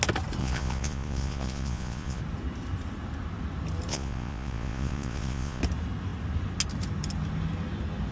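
Light clicks and rattles of wires and a hand tool being handled, scattered irregularly over a steady low rumble.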